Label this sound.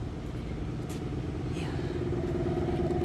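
motor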